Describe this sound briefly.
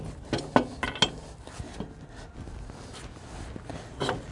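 Steel clinks and knocks of a hitch pin and the auger's lower arm being worked into a tractor's three-point hitch lower link.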